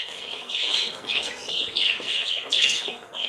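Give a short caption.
A flock of budgerigars chattering and chirping continuously, many birds calling over one another at once.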